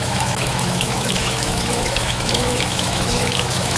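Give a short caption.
Running water trickling and splashing steadily, with many small splashes.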